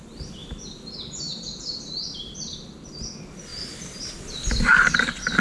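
A songbird singing a quick run of short, falling high-pitched notes against steady outdoor background noise. Near the end there are a few close rustles and a sharp knock, the loudest sound, from handling near the microphone.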